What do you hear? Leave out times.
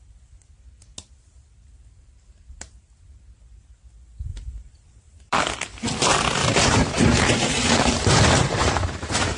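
Sparse faint ticks of a small campfire crackling.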